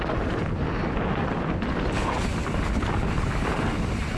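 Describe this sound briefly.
2019 YT Capra mountain bike descending fast on singletrack, heard from a GoPro on the rider. Tyres roll over packed dirt, rocks and a stretch of wooden planking, with frequent rattling knocks from the bike and wind buffeting the microphone.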